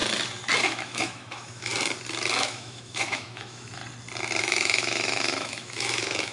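Handheld battery milk frother running in spells as it whisks a protein shake in a cup, with short knocks and clicks of the wand against the cup between spells.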